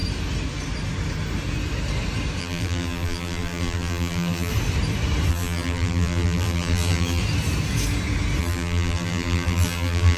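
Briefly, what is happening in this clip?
Freight train of autorack cars rolling past: a steady, loud rumble of wheels on the rails, with scattered clicks.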